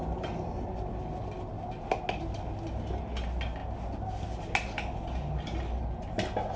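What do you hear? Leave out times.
Sheet-metal casing of a desktop PC power supply (SMPS) being handled and opened.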